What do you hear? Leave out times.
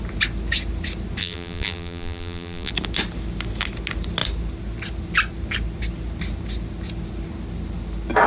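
Scattered light plastic clicks and taps as felt-tip markers are handled.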